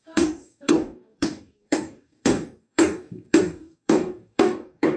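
Hammer blows on the wooden floor beams, about two a second in a steady rhythm, some ten strikes in all.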